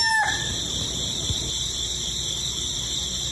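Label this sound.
toy tractor motor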